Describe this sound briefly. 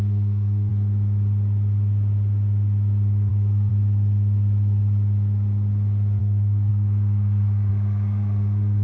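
Bombardier Dash 8 Q400's Pratt & Whitney PW150A turboprop and six-bladed propeller, heard from the cabin right beside the engine: a loud, steady, low propeller drone at takeoff power through the takeoff roll and initial climb.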